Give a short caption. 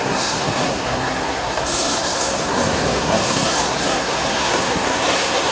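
Loaded freight train of tank cars rolling slowly past, steel wheels running on the rail, with a brief high wheel squeal.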